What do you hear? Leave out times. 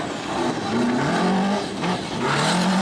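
Race car engines run hard under load, their revs climbing and dropping again and again through gear changes and corners.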